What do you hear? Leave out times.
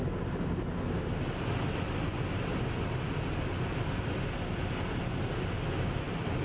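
Gale-force blizzard wind buffeting the microphone over the steady low rumble of a vehicle driving on the highway.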